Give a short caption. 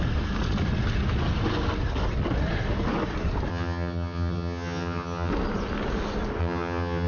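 Mountain bike rolling down a rough dirt and stone track: tyre noise with the bike rattling and clicking over bumps, and wind rumbling on the microphone.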